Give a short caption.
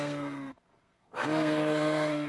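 Moose calling.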